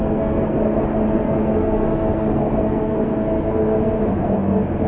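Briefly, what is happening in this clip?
Scania K230UB city bus's five-cylinder diesel engine and drivetrain droning steadily at cruising speed, heard from inside the passenger cabin, with road and tyre noise beneath.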